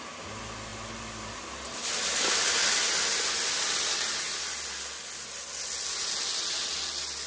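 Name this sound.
vacuum cleaner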